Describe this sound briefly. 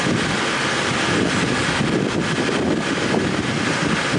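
Alsthom diesel-electric locomotive idling, a steady engine and cooling-fan hum with faint steady tones, with wind buffeting the microphone.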